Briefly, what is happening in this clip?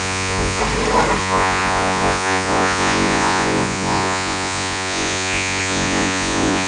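High-pressure washer jet spraying water against the underside of a car, a steady loud hiss.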